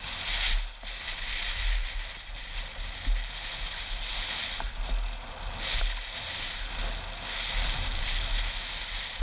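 Wind buffeting a helmet-mounted GoPro's microphone at downhill speed, with mountain-bike tyres hissing and crunching over a gravel trail. A few sharp knocks come through as the bike hits bumps.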